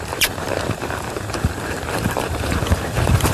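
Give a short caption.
Horse's hoofbeats on sand arena footing.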